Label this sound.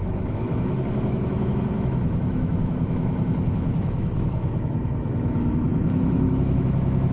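bus engine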